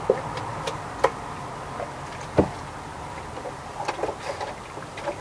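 Scattered light clicks and knocks from hands washing a wet miniature schnauzer in a plastic tub, with one louder knock about two seconds in.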